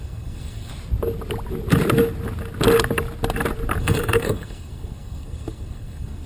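Close rustling and knocking from a cloth being handled on a sit-on-top kayak, in a crackly run from about one and a half to four and a half seconds in, over a steady low rumble of wind and water.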